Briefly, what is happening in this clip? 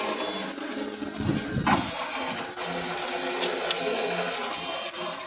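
CraftBot FDM 3D printer printing: its stepper motors whir and buzz in shifting tones as the print head and bed move.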